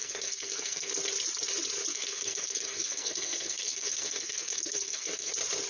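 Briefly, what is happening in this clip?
Rainwater pouring steadily from a roof drainspout and splashing, with dense small drip ticks from the falling rain.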